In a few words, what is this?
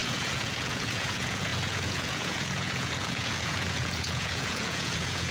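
rain and traffic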